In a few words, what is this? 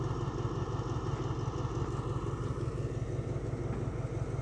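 engine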